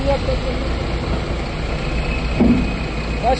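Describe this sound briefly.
Diesel engine of a SANY crawler excavator running steadily as it digs and swings to load a dump truck. People's voices come and go over the engine.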